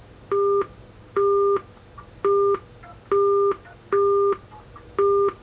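Six short identical keypad beeps, roughly one a second, as digits are tapped into a smartwatch's phone dial pad to key a new frequency into a remotely controlled ham radio station.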